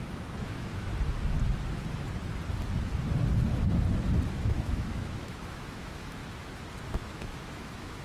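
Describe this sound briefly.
Thunderstorm: steady rain hiss.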